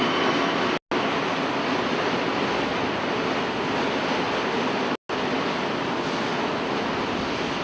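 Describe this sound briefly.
Hydraulic scrap metal baler running: a steady, loud mechanical hum and hiss from the press and its hydraulic drive.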